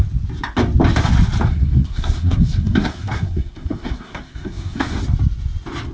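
Goat kids bleating while they scramble over a metal wheelbarrow, with scattered knocks and scuffs of hooves on the metal.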